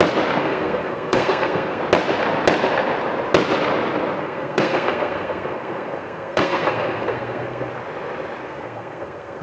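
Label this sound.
fireworks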